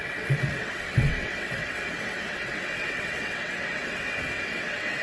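Electric hand mixer running steadily, its beaters turning through dry flour and cocoa in a glass bowl. A couple of dull knocks come in the first second and a half.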